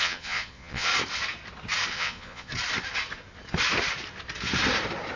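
Garden trampoline springs creaking and the mat thumping with each bounce, about once a second, with a few sharp knocks. Loudest around four to five seconds in, as a flip attempt comes down on the mat.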